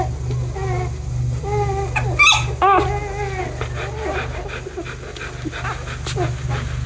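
Adult dog whining in high, wavering calls, with two louder, sharper yelps about two and two and a half seconds in.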